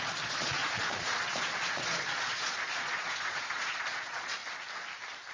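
Audience applauding, a roomful of hands clapping that fades away gradually toward the end.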